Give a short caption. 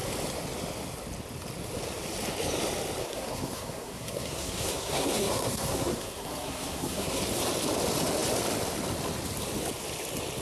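Sea waves washing against a rocky seawall, with wind buffeting the microphone.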